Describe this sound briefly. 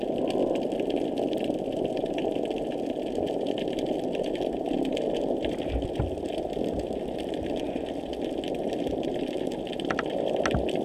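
Underwater noise picked up by a hydrophone: a steady, machine-like hum with many scattered sharp clicks and ticks. These are the repetitive underwater noises that are unusually intense on this dive.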